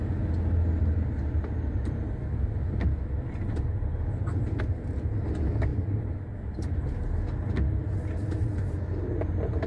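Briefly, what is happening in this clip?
Truck's engine and tyres droning steadily at road speed, heard from inside the cab as a deep low rumble.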